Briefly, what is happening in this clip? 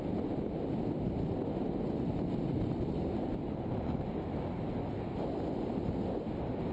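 Wind buffeting the microphone of a camera mounted on a moving bicycle: a loud, steady low rumble.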